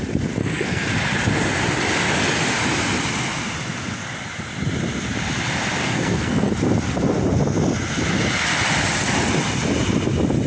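Sea waves washing ashore, the surf noise swelling and easing, with wind buffeting the microphone.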